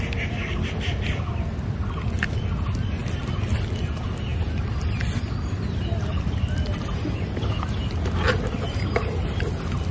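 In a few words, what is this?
animal calls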